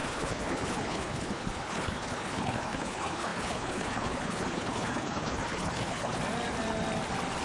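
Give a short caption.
Mountain stream rushing over rocks, a steady loud wash of water.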